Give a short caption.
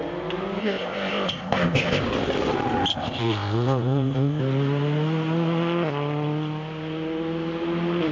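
Skoda Fabia WRC rally cars' turbocharged four-cylinder engines at full throttle on several passes. The pitch climbs hard and drops again and again as the drivers shift through the gears, with a few sharp cracks along the way.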